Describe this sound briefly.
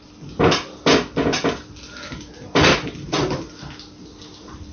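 Hand-cranked stainless steel sausage stuffer forcing pork through its filling tube into a casing, the crank turning stiffly under load.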